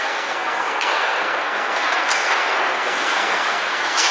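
Ice hockey play in an indoor rink: a steady wash of rink noise broken by three sharp cracks of puck and sticks, about a second in, a little past two seconds, and near the end.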